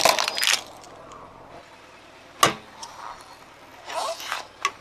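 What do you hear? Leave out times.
A car tyre crushing a toy jet plane.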